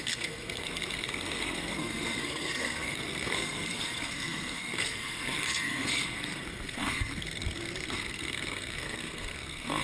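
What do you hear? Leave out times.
Several motocross dirt bike engines idling and revving together close around the camera bike.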